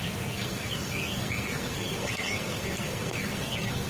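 Several birds chirping in the background as short, repeated rising and falling notes, over a low steady outdoor rumble. Two faint clicks come about two and three seconds in.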